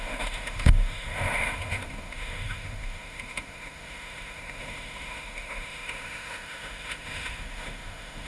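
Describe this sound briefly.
Water washing and lapping against the hull of a small sailing dinghy under way, rising in short swells.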